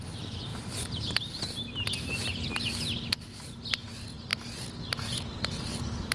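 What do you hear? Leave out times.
Sidewalk chalk scraping and rubbing on a concrete sidewalk in short scratchy strokes, with scattered sharp taps of the chalk on the pavement.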